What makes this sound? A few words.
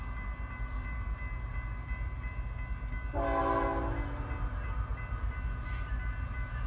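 train horn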